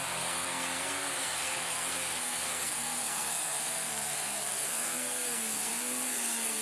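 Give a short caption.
Pro stock pulling tractor's turbocharged diesel engine running flat out under load as it drags the sled, its pitch wavering slightly.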